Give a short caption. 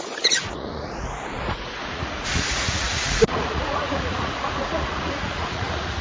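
Waterfall plunging onto rocks, a steady rush of falling water, with wind and spray buffeting the microphone.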